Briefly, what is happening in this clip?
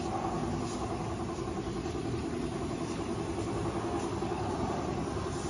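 Air compressor running steadily with a constant droning hum, along with the hiss of a paint spray gun in use.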